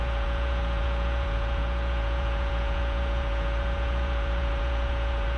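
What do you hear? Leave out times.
An engine idling steadily: a constant low drone with a steady higher-pitched tone over it, no revving.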